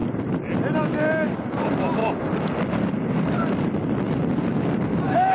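Wind buffeting the microphone in a dense, uneven rumble, with several voices shouting across an open football pitch. The shouts come about half a second in and grow more frequent near the end.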